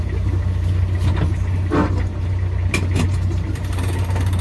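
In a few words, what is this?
boat engine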